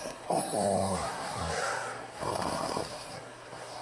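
A boy snoring: a long snore starting about half a second in, then a shorter one a little after two seconds.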